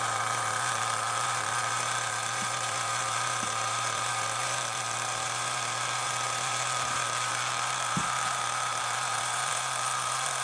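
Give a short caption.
Nitro RC car's small two-stroke glow engine running on its own with a high, steady buzzing whine.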